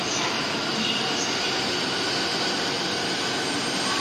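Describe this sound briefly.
Tohoku Shinkansen train running slowly alongside the platform: a steady rumble of running gear and wheels on rail.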